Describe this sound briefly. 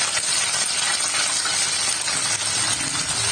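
Small uceng river fish deep-frying in hot oil in a frying pan.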